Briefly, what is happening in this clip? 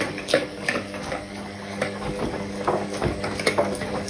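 XL bully dog eating from a metal bowl on a raised stand: a run of irregular clicks, clinks and smacks as its teeth and tongue work the food against the bowl.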